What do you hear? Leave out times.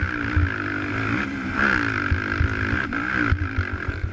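A race quad's (ATV's) engine running hard, its pitch rising and falling with the throttle. Scattered knocks and rattles come through as it crosses rough dirt.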